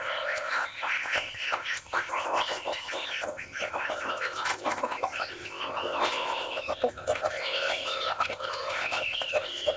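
Several chickens clucking continuously, many short calls overlapping.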